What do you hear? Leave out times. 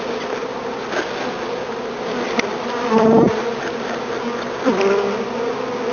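Honeybees from a freshly installed package buzzing steadily in a dense swarm around an open hive, with a few knocks.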